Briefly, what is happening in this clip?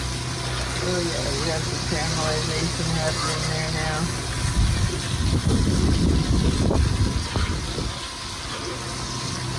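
Food frying in a skillet on a Coleman camp stove.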